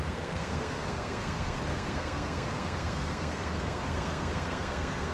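Small stream flowing over shallow riffles: a steady rush of water.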